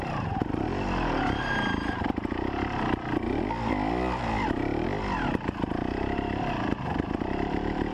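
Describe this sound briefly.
Trials motorcycle engine revving up and down in repeated short blips and sweeps as the bike is ridden slowly over rough, snowy ground.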